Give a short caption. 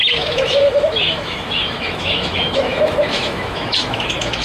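Small garden birds (weavers, sparrows and bulbuls) chirping busily around a feeder, a steady stream of short high chirps, with wings fluttering as they land and take off.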